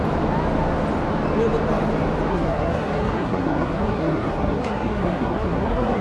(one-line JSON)
{"title": "Porto, São Bento Train Station, main hall - diffusion", "date": "2013-10-02 13:26:00", "description": "moving from the main hall towards the platforms. the place is packed with locals and tourists. all sounds heavily reverberated over high ceilings. diffused tails. going among the trains.", "latitude": "41.15", "longitude": "-8.61", "altitude": "64", "timezone": "Europe/Lisbon"}